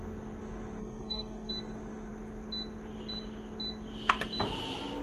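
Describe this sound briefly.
Konica Minolta multifunction copier: short touchscreen key beeps over its steady idle hum.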